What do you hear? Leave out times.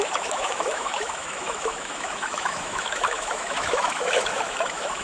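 River current flowing steadily, with small gurgles and trickles.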